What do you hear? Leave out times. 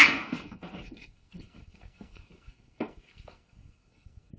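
A Leonberger puppy and a Chihuahua play-fighting.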